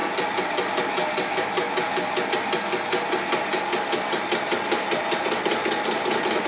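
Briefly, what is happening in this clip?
Bench lathe taking a facing cut across an eccentric strap spinning in a four-jaw chuck, about 60 thou to come off.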